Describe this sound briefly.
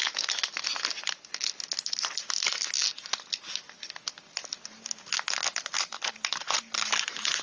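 Foil wrapper of a Pokémon Dragons Exalted booster pack crinkling in the hands in repeated bursts as it is flexed and torn open.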